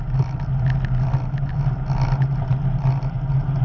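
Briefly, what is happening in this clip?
Steady wind rush and road rumble on an action camera riding on a bicycle rolling along a tarmac road, with a strong, constant low drone.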